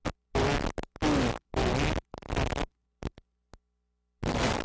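A man's voice through an overloaded microphone, heavily distorted and garbled, coming in loud stretches with sudden gaps of dead silence as the audio drops out.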